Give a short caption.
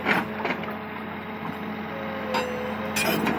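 Komatsu PC200 excavator's diesel engine running steadily.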